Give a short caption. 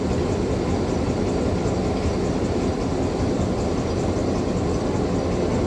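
Steady low rumble and hiss of a train heard from an open carriage window, even throughout with no distinct knocks or horn.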